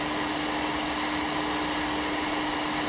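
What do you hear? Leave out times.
Hot air rework station blowing a steady rush of air.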